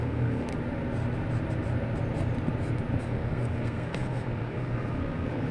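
Pencil scratching on paper in short, faint strokes as a drawing is sketched, over a steady low hum.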